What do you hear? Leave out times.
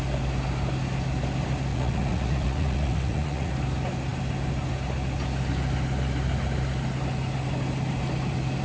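Steady drone of heavy machinery at a hydraulic truck dump holding a loaded semi trailer tipped nose-up to unload cottonseed: a constant low hum at one pitch.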